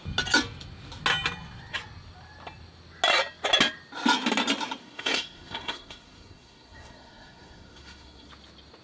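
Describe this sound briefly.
Metal camping cookware clattering and clinking as a stainless steel kettle and a lidded cook pot are set on and handled around a portable gas stove.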